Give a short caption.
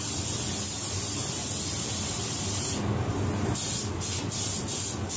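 A paint spray gun hisses steadily as clearcoat is sprayed onto a truck in long passes. The hiss breaks off briefly when the trigger is let go between passes.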